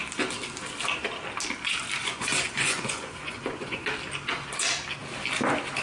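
Crispy fried chicken being chewed and torn apart by hand: irregular crunches and crackles from the breaded skin.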